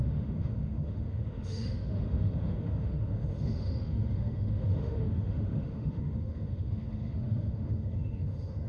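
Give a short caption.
Double-stack intermodal container train rolling past: a steady rumble of the well cars' wheels on the rails, with a few brief squeaks and clicks.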